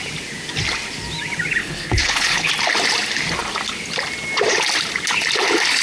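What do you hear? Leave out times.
Water splashing in three bursts as a hooked herabuna (Japanese crucian carp) struggles on the line near the surface.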